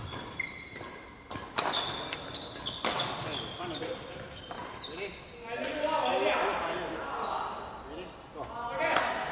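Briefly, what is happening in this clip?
Badminton rackets striking shuttlecocks in quick, irregular succession during a tapping drill, each hit a sharp crack echoing in a large hall.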